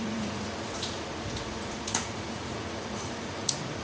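A few faint, sharp clicks over quiet steady room noise, the sharpest near the end, as the EGS002 sine-wave inverter board is switched on by hand.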